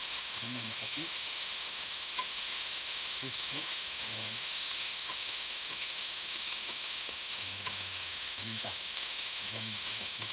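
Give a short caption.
Chorizo and onions sizzling as they fry in a pot, stirred with a wooden spoon that scrapes and knocks against the pan.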